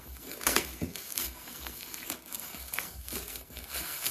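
Brown kraft packing paper and the wrapping around a coil spring crinkling and rustling in short, irregular rustles as the wrapped spring is lifted out of a cardboard box.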